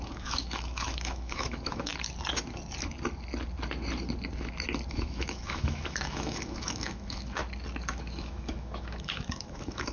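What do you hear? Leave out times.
Close-up chewing and biting of sweet-spicy gochujang-glazed fried chicken (dakgangjeong), with irregular crunching crackles throughout.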